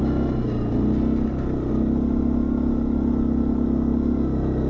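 Quad bike (ATV) engine running steadily under load as the ATV climbs a sand dune at low speed, its pitch holding fairly level and swelling a little from about two seconds in.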